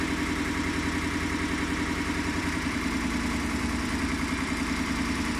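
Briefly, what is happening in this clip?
Diesel engine of a 150-ton Coles crane running steadily.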